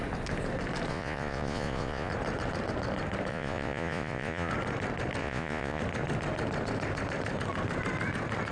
København, Denmark - Copenhagen station
Walking into the main Copenhagen station. Some trains are leaving. The station is globally quiet as a large part of commuters use bike into the city.